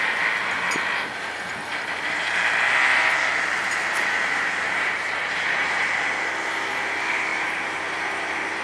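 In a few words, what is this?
background noise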